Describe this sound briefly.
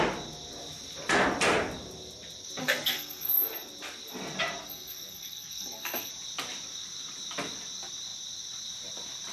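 Metal clanks and knocks from a steel offset smoker as its lid is closed and its firebox is tended.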